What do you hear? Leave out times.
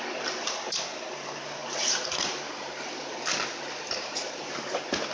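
CD cases and a paper booklet being handled: about seven separate sharp clicks and knocks as the packaging is flipped, closed and set down.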